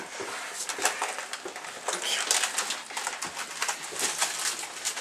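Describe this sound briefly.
Indoor handling noise.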